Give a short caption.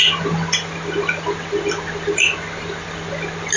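A person chewing food with the mouth closed.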